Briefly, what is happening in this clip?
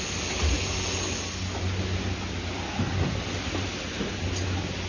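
Boat engine running steadily under way, a low even hum, over a constant rush of wind and water noise.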